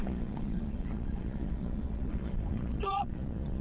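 Wind rushing over the camera microphone out on open water, with a faint steady hum underneath and a few faint ticks. A man's short excited "oh!" cuts in about three seconds in.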